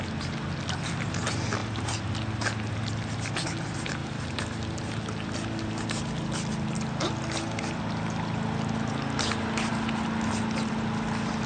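A litter of four-week-old English Shepherd puppies lapping and smacking at food in a metal pan: a steady scatter of small wet clicks, over a constant low hum.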